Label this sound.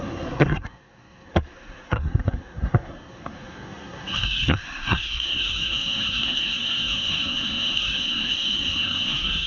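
waterfall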